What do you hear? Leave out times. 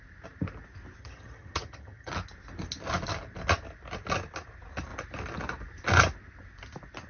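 Makeup packaging (compacts, jars and cases) being handled: scattered sharp clicks and taps as lids and cases are touched, tapped and set down on the table.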